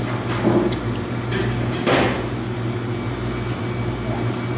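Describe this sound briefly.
Metal clicks and scrapes of a spring-lever batter scoop working in a stainless-steel bowl of cake batter, a few at a time.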